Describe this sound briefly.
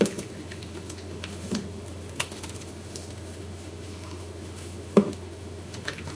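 A few scattered light taps and clicks of painting materials being handled and set down on the work surface.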